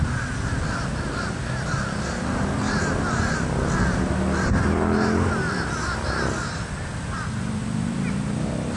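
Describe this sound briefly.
Small Atomik Barbwire RC boat's electric motor buzzing as the boat runs out on a pond, its pitch rising and falling a couple of times.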